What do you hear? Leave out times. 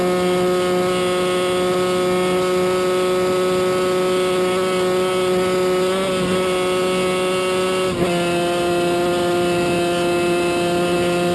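1995 Yamaha TZ250 two-stroke race engine heard from onboard at high revs.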